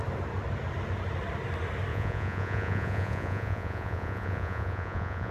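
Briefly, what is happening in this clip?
Sound Transit Sounder commuter train's bilevel passenger coaches rolling past on the rails and moving off down the track, a steady rumble with a low drone underneath.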